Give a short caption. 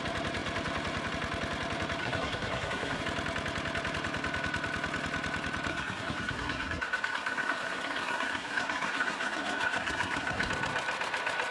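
Kubota RT120 single-cylinder diesel engine on a walk-behind two-wheel tractor, running steadily under load with a rapid, even firing beat as its steel cage wheels puddle a flooded rice paddy.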